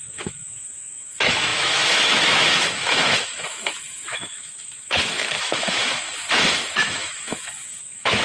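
A dodos, a chisel blade on a long pole, is driven into oil palm frond bases in several sharp chopping strikes. About a second in, a strike is followed by a long, loud rustle as a cut frond falls through dry leaves, and smaller rustles follow the later strikes.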